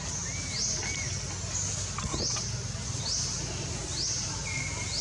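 Outdoor forest ambience: a short, high, upward-sweeping chirp repeating about once a second, likely from a bird, with a few softer calls lower in pitch and a brief sharp sound about two seconds in, over a steady low hum.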